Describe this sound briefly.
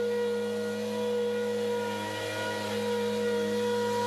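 Zero-turn riding mower running steadily with its blades engaged, mulching leaves into the lawn; its hiss swells and fades as it moves nearer and farther, over a steady hum.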